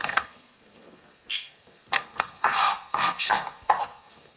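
Knife chopping fresh cilantro on a wooden cutting board: a few knocks at the start, a pause, then a quick run of chops from about two seconds in.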